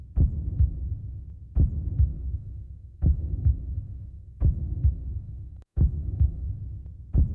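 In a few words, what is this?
thumping pulse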